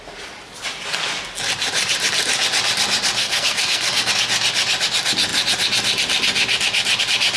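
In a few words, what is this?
sandpaper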